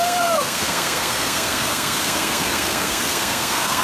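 Kawasan Falls' wide cascade pouring into the pool, a steady rush of falling water. Right at the start a short high-pitched voice call rings out over it, dropping in pitch as it ends.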